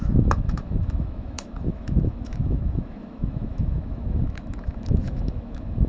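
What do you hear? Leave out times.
Plastic surprise-egg capsules and their foil-sealed trays being handled, with scattered sharp clicks and crackles over a steady low rumble.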